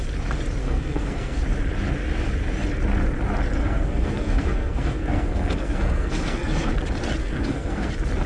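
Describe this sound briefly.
Fatbike riding over a muddy, leaf-covered dirt trail: 4.6-inch 45NRTH Dillinger 5 studded fat tires rolling through mud and dry leaves with a steady rumble, many small crackles and rattles, and wind on the action camera's microphone.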